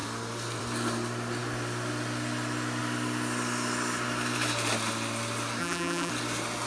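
Corded electric rotary lawn mower running under load, a steady motor hum with an unchanging pitch as it is pushed through tall grass.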